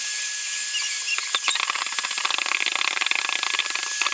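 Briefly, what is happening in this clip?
Handheld electric heat gun running steadily, a fan hiss with a thin high whine, blowing hot air to shrink a solder-seal sleeve over a wire splice.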